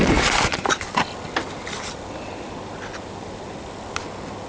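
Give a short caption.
Handling noise.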